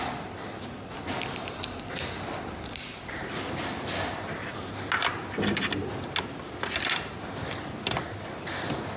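Small wooden toy parts being handled: scattered sharp clicks and knocks, loudest in two quick clusters about four and a half and six and a half seconds in.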